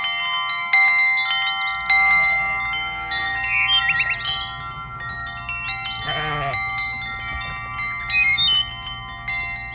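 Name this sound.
sheep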